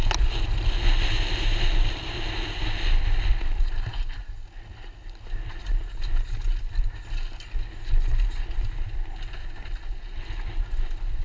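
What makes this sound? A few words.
mountain bike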